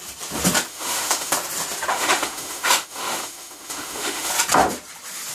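Polystyrene foam packing pieces squeaking and scraping against a cardboard box as they are lifted out, with a sharp knock about four and a half seconds in.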